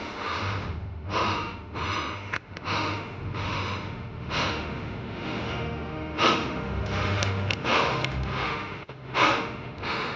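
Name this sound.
breathing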